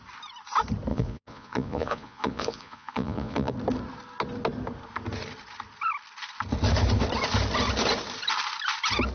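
Sped-up construction work sounds: scattered sharp clicks and knocks with abrupt gaps, then from about two-thirds of the way through a dense, continuous crinkling as clear plastic sheeting is handled and hung over the insulated wall.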